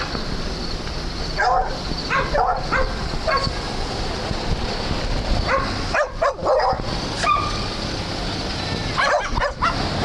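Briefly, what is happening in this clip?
Several dogs barking and yipping over and over in short calls, with some whimpering.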